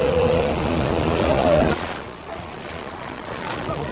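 Ocean surf washing around waders in the shallows, with wind rumbling on the phone microphone; a voice holds a long 'ahh' in the first second. About halfway through the rumble drops away to a softer wash of small waves.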